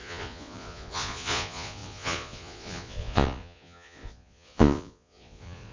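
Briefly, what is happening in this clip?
Irregular handling noises of hands working risen dough and kitchen things: scattered knocks and taps with short stretches of rubbing.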